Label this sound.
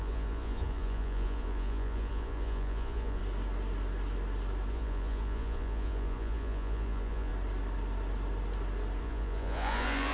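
hair dryer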